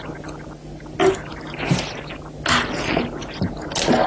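A few sharp clicks of Go stones being placed on an analysis board, the loudest a little past halfway through.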